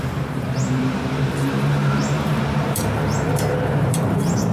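A steady low machine hum that grows a little louder near the end, with light plastic clicks from a wiper blade being worked off its wiper arm, and faint bird chirps.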